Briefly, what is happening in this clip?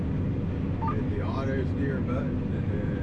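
Combine harvester running while harvesting soybeans, heard inside the cab: a steady machine drone with a low hum.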